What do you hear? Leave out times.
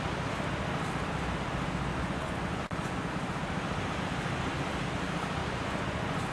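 Steady rushing outdoor ambience noise, even and without distinct events.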